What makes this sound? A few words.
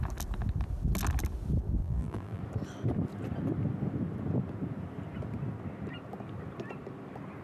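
wind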